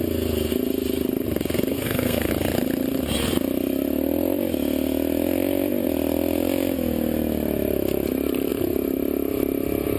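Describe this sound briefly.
Dirt bike engine running continuously as it rides along a trail, heard up close from the bike itself, with the engine note shifting as the throttle is worked.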